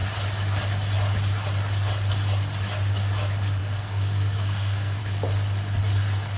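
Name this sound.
frying food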